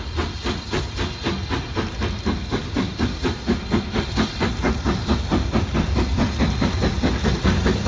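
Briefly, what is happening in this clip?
BR Standard Class 4 2-6-4 tank engine 80151 pulling away under steam: regular exhaust chuffs that quicken and grow louder as it passes close.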